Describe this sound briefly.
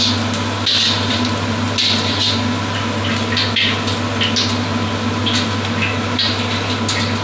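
Wire spider strainer clinking and scraping against a wok as fried chicken wings are lifted out of the oil, over a light sizzle of frying oil. Under it runs a steady low electrical hum.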